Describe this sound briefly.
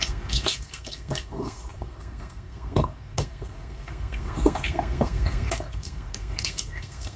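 Pomeranian gnawing on a duck-cartilage bone chew held in its paws, with irregular crunching and clicking of teeth on the hard treat.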